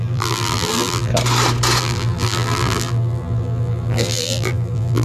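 Nugget ice maker running with a steady motor hum, while small hard ice nuggets clatter and clink in several short bursts.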